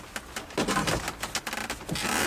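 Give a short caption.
Rain pattering on a camper van's roof in rapid, irregular ticks. Over it, an overhead cabinet is opened by hand.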